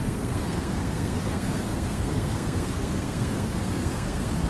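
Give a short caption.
Mountain river rushing over boulders in whitewater rapids: a steady, unbroken roar of churning water.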